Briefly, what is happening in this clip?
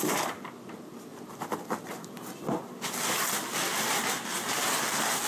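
Packaging rustling and crinkling as a box is rummaged through for small parts.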